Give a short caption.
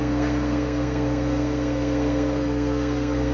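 Mobile crane's engine and hydraulic drive running steadily while the hook is let down on its cable.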